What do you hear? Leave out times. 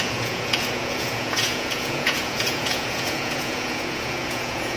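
A toothbrush scrubbing the circuit board of a desktop power supply: irregular light ticks and short scratchy strokes, over a steady background noise.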